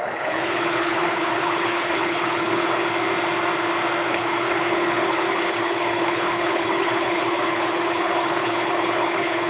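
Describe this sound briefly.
Electric shop machinery running steadily: a constant motor hum with a steady whine over a rushing hiss, starting abruptly.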